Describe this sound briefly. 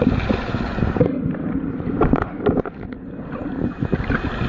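Muffled underwater water noise, an irregular sloshing and gurgling rumble, that breaks off abruptly several times and resumes.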